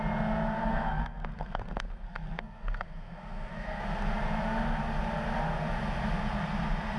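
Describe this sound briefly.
Car engine running hard and revving up and down as the car is driven fast on a snow-covered ice track, over a steady rush of tyre and wind noise.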